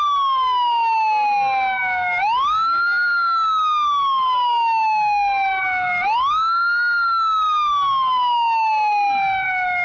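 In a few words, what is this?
siren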